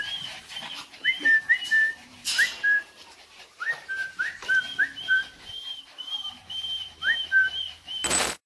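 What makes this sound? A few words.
dog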